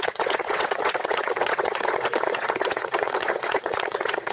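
Audience applauding: many people clapping in a dense, steady patter of claps.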